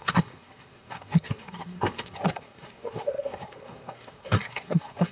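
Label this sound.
handling noise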